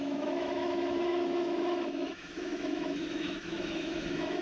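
A half-inch bowl gouge cutting a resin-and-grapevine bottle-stopper blank spinning on a wood lathe, giving a steady pitched hum over a hiss of shavings. The hum dips briefly a little past two seconds in, then resumes.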